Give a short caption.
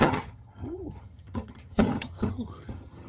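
Transfer paper being peeled off a vinyl decal on a plastic bucket, with crinkling of the paper and scattered knocks of the bucket being handled.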